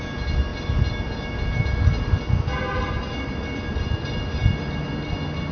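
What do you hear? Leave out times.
Distant LIRR DE30AC diesel locomotive approaching, heard as an uneven low rumble under several steady high tones.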